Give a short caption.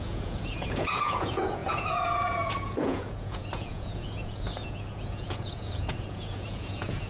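Chickens clucking and small birds chirping in scattered short calls.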